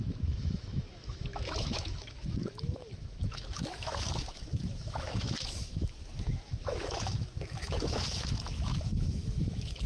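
Seawater sloshing and splashing in repeated swishes, over a steady low rumble of wind on the microphone.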